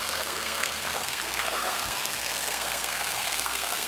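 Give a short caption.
Water spraying steadily from a hose into a swimming pool, an even splashing and trickling.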